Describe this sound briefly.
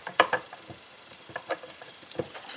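Screwdriver turning screws in the metal case of a power inverter, taking it apart.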